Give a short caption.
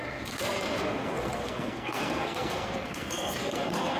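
Badminton rackets striking a shuttlecock during a doubles rally.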